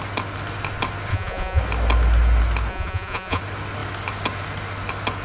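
Irregular clicking of computer keys and mouse buttons, several clicks a second, over a steady low hum. A low rumble comes in about one and a half seconds in and lasts a little over a second.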